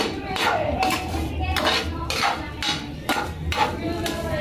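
Spatula scraping and knocking against a non-stick frying pan, about two strokes a second, while stirring grated coconut and sugar as it dry-toasts.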